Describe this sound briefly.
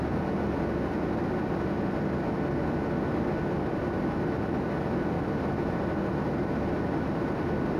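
Airliner cabin noise in flight: a steady, unbroken rush of engine and airflow noise with a faint thin high tone running through it.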